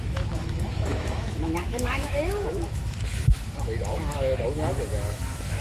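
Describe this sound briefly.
Indistinct talking voices over a low, steady rumble.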